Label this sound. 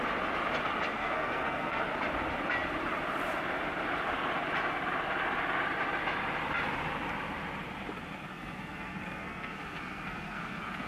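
steam train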